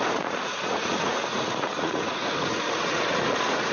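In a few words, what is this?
tractor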